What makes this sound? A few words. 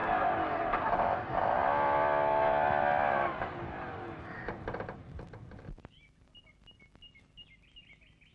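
auto-rickshaw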